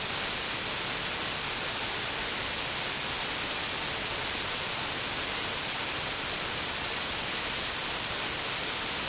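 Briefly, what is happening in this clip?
Loud, steady static hiss, brightest in the high end and unchanging, with no other sound: the noise of a corrupted audio track.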